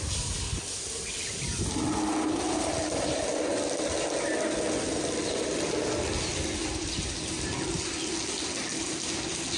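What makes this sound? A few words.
water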